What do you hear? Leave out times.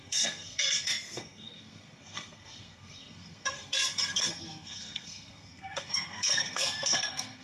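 Dishes and utensils clinking and knocking in scattered bursts of sharp strikes, with quieter gaps between.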